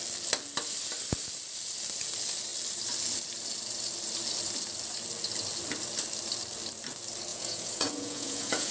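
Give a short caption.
Garlic, onion and chopped siling labuyo (bird's-eye chilies) sizzling steadily in hot oil in a wok, with short clicks and scrapes of a spoon against the metal as they are stirred.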